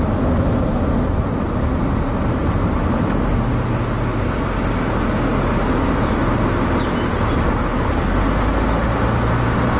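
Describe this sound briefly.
Car driving along a highway: a steady rumble of tyres and engine.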